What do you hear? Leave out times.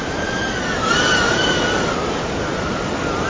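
Micro FPV drone's motors whining in flight.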